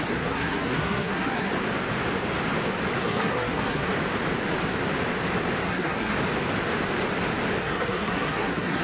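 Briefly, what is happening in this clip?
Steady rush of white water pouring over a wide man-made falls at a fishway weir.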